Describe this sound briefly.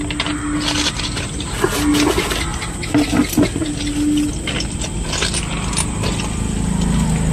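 A transformer silica gel breather's oil cup being handled.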